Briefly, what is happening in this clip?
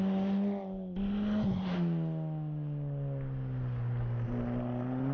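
Dodge Caliber SRT-4's turbocharged 2.4-litre four-cylinder accelerating hard from a launch and through the gears. Its pitch climbs and drops back at each shift, over several runs that cut abruptly from one to the next.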